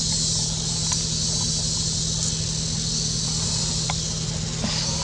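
Steady outdoor forest ambience: a constant high insect drone over a steady low hum and rumble, with a few faint clicks.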